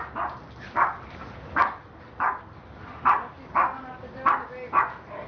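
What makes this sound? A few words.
dog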